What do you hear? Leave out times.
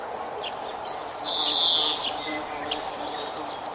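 Birds calling outdoors.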